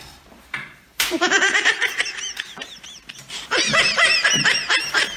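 Hearty laughter in quick repeated bursts, starting about a second in and growing louder about three and a half seconds in, after a brief noisy sound at the start.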